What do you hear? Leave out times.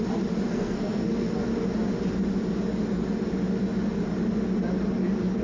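Stationary R44 subway train humming steadily while stopped at the platform.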